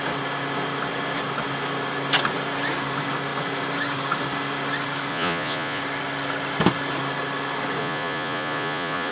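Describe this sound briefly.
Inside a city bus: the engine runs steadily with a low, even hum that does not change pitch. A few sharp clicks and rattles break in now and then.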